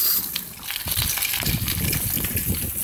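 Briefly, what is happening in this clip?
Wind rushing and buffeting on the microphone of a handheld camera on a moving bicycle, with small handling knocks.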